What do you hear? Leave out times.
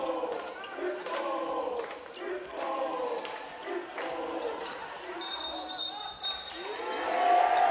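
A basketball dribbled on a hardwood gym floor, with sharp bounces that echo in the hall.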